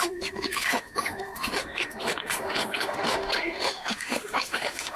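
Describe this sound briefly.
Close-miked chewing of sauce-dipped crispy chicken nuggets with a bubble-crumb breading, an uneven stream of loud crunches and crackles as the coating breaks between the teeth.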